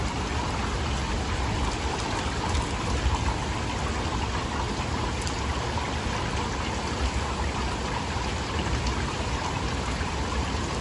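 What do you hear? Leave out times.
Steady rain falling.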